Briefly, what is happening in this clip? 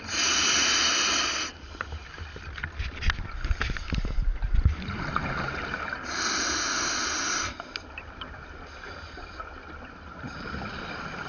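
A scuba diver breathing through a regulator underwater.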